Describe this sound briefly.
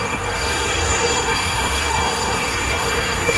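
Micol cordless stick vacuum running with its crevice tool on a car's floor carpet and rubber mat: a steady motor whine over the rush of air.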